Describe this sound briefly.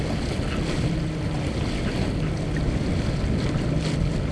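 Water rushing along the hull of a Mumm 36 sailboat moving fast under sail, with wind buffeting the microphone.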